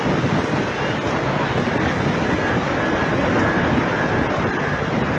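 Storm-force wind blowing hard and buffeting the microphone in a loud, steady rush.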